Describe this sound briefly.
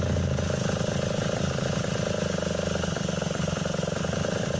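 Chainsaw ripping lengthwise through a ulin (Bornean ironwood) log, running loud at full throttle with a wavering pitch.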